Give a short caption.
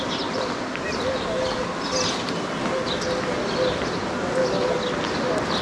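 Small birds chirping repeatedly.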